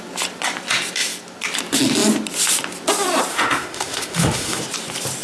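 Sheet of printer paper being folded and creased by hand: an irregular string of small crinkles, taps and rustles.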